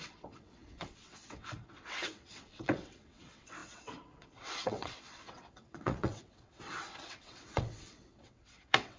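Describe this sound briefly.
Paper rustling and sliding as an accordion-fold book of handmade paper is folded shut by hand, with scattered soft knocks and taps of its board covers and box on the table.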